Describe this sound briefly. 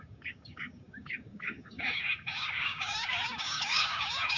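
A covey of jungle bush quails calling in rapid, high-pitched, overlapping notes.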